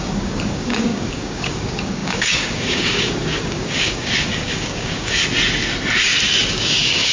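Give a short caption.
Rubbing and scraping from a cotton-gloved hand handling and moving a panel-mounted joystick with a rubber bellows boot. There is a single click early on.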